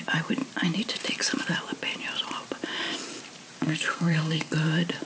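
A woman whispering softly, then a hummed "mm" lasting about a second, with small clicks in between.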